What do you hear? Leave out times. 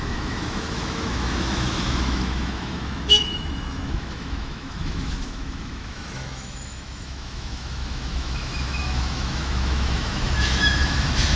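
Street traffic noise with vehicles running past.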